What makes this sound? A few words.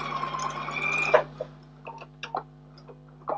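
sewing machine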